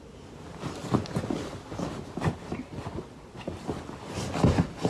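Soft rustling and scattered light knocks of a blanket being pulled off a bed, with one louder thump near the end.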